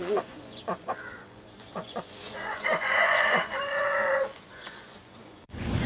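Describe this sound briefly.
Aseel rooster clucking and calling.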